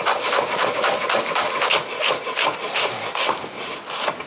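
Chef's knife finely chopping Napa cabbage on a wooden cutting board: a run of quick knife strokes, several a second, tapping against the wood, dying away shortly before the end.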